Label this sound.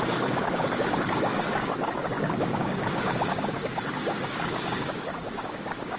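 bubbling water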